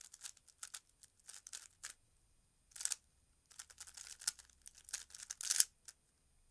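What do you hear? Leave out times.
A 3x3 speedcube being turned fast by hand during a timed ZZ-method solve: quick runs of plastic clicking and clattering layer turns, broken by short pauses.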